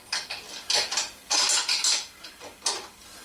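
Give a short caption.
Hand tools and metal parts clinking and scraping against each other on a workbench, in irregular bursts of sharp clinks with short pauses between.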